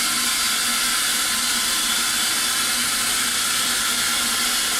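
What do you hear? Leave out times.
Steady hiss with a faint hum beneath it.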